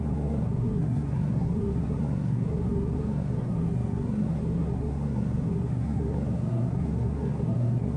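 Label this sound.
washing machine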